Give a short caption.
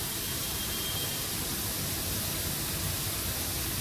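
Water jets of an automatic gantry car wash spraying over a car.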